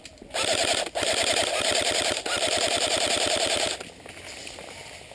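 Electric airsoft rifle firing three rapid full-auto bursts back to back, a fast rattle of shots, ending about three and a half seconds in.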